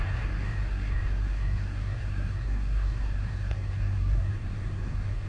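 Steady low hum of a military vehicle's engine idling, with one sharp click about three and a half seconds in.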